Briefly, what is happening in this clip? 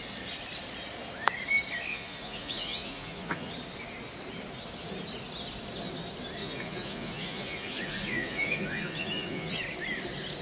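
Songbirds singing and calling in a busy chorus of overlapping chirps, whistles and trills, with a few sharp clicks scattered through it.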